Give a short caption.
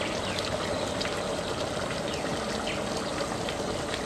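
Matoke stew being ladled from a steel cooking pot onto a plate: liquid pouring with small splashes and clinks over a steady hiss.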